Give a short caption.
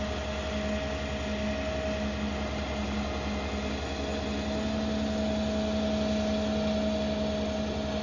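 Ponsse Elephant King forwarder's diesel engine running steadily while its hydraulic crane swings a grapple-load of logs onto the bunk, a low hum with a steady whine over it.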